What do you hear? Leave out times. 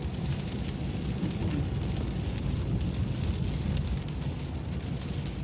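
Rain hitting a moving car's roof and windscreen, with scattered sharp drop ticks, over a steady low rumble of engine and tyres on a wet road, heard from inside the cabin.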